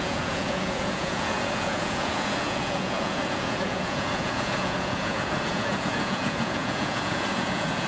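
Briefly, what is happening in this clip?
Double-stack intermodal freight train rolling past at speed: a loud, steady rush of steel wheels on the rails and the cars going by.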